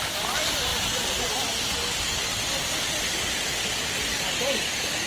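Mountain stream cascading over rocks, a steady rushing of water, with faint voices talking in the background.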